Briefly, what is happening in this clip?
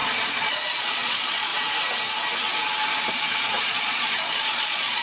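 Sawmill band saw running and cutting sengon (albizia) logs into boards: a loud, steady, high-pitched hiss of the blade through the wood.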